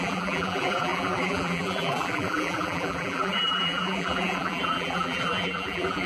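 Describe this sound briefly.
Passenger train coaches rolling slowly past on departure.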